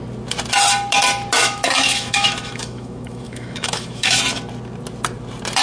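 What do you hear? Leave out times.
Metal kitchen tongs clicking and clinking against a plate as salad is served onto it: scattered sharp clinks, some ringing briefly.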